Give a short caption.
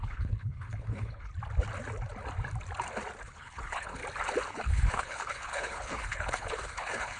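Shallow water splashing and trickling as an Airedale terrier wades through it, in many small irregular splashes.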